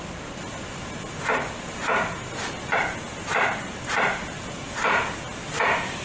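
Knife chopping peeled tomatoes on a wooden cutting board: about eight separate knocks of the blade hitting the board, unevenly spaced, starting about a second in and stopping about a second before the end.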